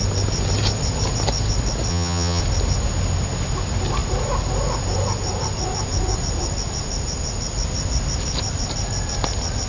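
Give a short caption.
Insects shrilling: a steady high-pitched drone.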